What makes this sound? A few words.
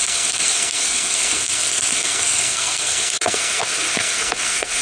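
cooking utensils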